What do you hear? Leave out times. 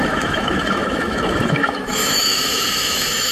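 Scuba diver breathing through a regulator underwater, three slow breath cycles.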